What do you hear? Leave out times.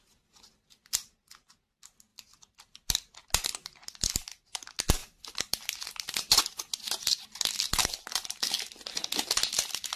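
Printed plastic wrapper crinkling and tearing as it is peeled by hand off a round toy-lollipop ball, in bursts of rapid crackling with sharp clicks.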